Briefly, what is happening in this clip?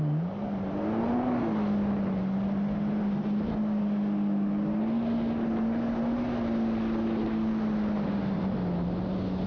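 Yamaha GP1800R SVHO jet ski's supercharged four-stroke engine running at speed under open throttle.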